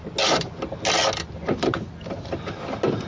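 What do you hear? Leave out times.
Hands working plastic connectors and parts loose in a truck's engine bay: irregular clicks, taps and rattles of plastic and metal being handled.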